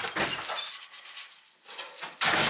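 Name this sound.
knife scraping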